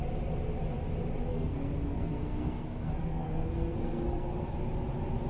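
Cabin noise of an MTR East Rail Line R-Train electric multiple unit in motion: a steady low rumble of wheels and running gear, with a faint whine that steps up in pitch from about one and a half seconds in.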